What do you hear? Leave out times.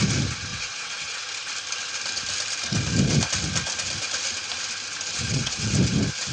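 Motor of a homemade pulley-driven mixing machine running steadily, its whisk churning a bucket of es doger batter. The motor gives a steady whine throughout.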